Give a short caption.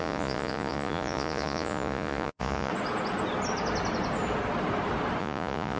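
Steady rushing of a flooded river in full spate, with small birds chirping high over it.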